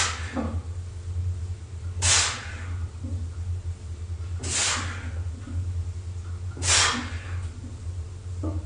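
A lifter's short, noisy breaths between front-squat reps under a 100 kg barbell, about one every two seconds, five in all, over a steady low hum.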